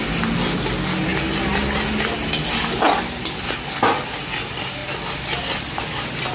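Metal spatula stirring and scraping a thick yogurt-based masala in a kadhai as it fries with a steady sizzle, with a couple of sharper scrapes about two and a half and three and a half seconds in. The masala is being sautéed (bhuna) after the curd went in.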